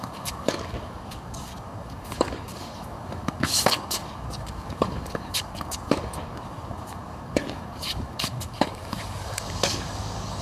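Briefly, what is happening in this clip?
Tennis ball struck back and forth with rackets and bouncing on the court.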